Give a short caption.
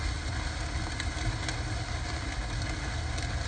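Sparklers burning in a fireplace: a steady hiss with scattered sharp crackles, over a low steady rumble.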